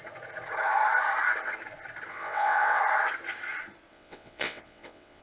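Steam wand of a Zelmer ZCM7255 espresso machine frothing milk in a glass cup, the steam hissing into the milk in two surges about two seconds apart, then stopping about three and a half seconds in. A single sharp knock follows near the end.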